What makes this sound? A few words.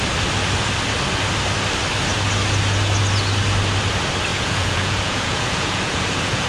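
traffic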